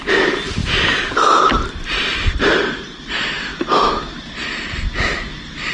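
A man panting hard, short breaths coming about two a second, out of breath from climbing a tree.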